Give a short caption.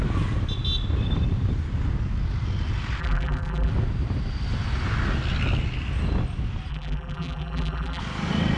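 Motorcycle riding through town traffic: a steady low rumble of the engine and wind on the microphone.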